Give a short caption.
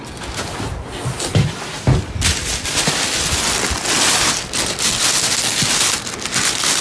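Clear plastic wrapping crinkling and rustling as a wrapped tote bag is handled and lifted out of a cardboard shipping box.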